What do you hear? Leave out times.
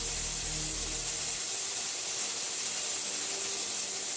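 All American 921 pressure canner's weighted gauge jiggling on the vent pipe and letting out steam with a steady hiss.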